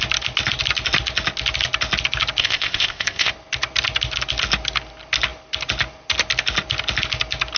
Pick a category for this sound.
Sound effects > Other